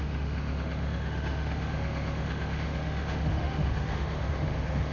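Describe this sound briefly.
Ford Model T's four-cylinder side-valve engine running steadily at idle, heard close up.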